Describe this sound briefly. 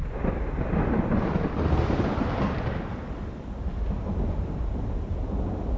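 A peal of thunder over a steady low rumble of stormy wind and sea.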